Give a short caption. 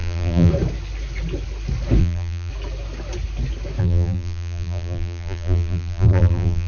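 Sea water sloshing and slapping against the hull of a small boat, over a steady low rumble, with irregular knocks and splashes.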